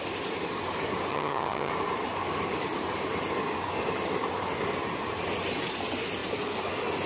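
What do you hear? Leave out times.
Passenger train coaches passing close at speed: a steady loud rumble and rattle of steel wheels on the rails.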